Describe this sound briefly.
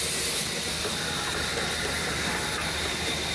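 Sawmill band saw machinery running continuously with a steady mechanical hum and whine.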